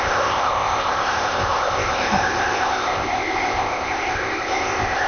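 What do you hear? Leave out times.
Electric heat gun with a flat concentrator nozzle running steadily, a constant blowing hiss with a faint steady whine, as it dries a joint-compound patch.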